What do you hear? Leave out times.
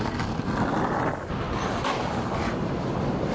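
Skateboard wheels rolling over concrete and paver stone in two long stretches. Several sharp clacks of the deck and wheels slapping down on the pavement are scattered between them.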